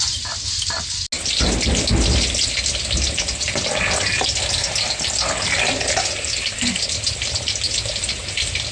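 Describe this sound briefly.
Spices being ground by hand on a stone slab (shil-pata).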